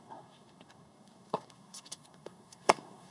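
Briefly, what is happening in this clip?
Tennis rally on a hard court.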